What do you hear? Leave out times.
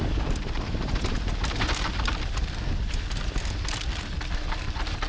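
Wind buffeting a GoPro's microphone as a mountain bike rides fast over dry dirt singletrack, a steady heavy rumble with frequent rattles and knocks from the bike jolting over the rough trail.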